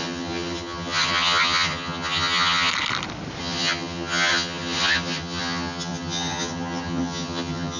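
Dry cat kibble rattling and crackling as it is tipped out of a plastic container onto dirt, a rough stretch of about two seconds, followed by a few single clicks and scuffs.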